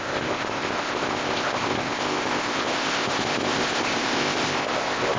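Steady hiss of water, rising slowly in level, with faint scattered ticks.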